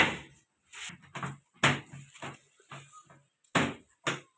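An irregular series of sharp, hollow knocks and thumps on a car's sheet-metal body and trim, about eight in under five seconds, the first the loudest.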